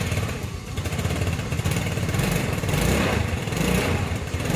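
Easy Ride scooter engine idling with a fast, even beat, started on the electric starter now that its bendix drive has been replaced.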